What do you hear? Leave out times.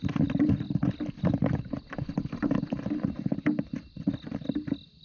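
Insects trilling steadily.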